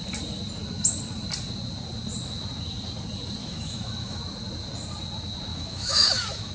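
A steady, high-pitched insect trill, with a faint brief chirp about a second in and a louder short call near the end.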